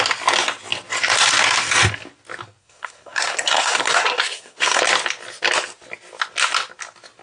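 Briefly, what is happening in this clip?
A hand-made paper blind bag being handled and opened: stiff paper crinkling and rustling in irregular bursts.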